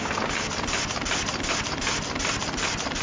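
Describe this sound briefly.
Printing and paper-finishing machinery running, with a steady rhythmic mechanical clatter.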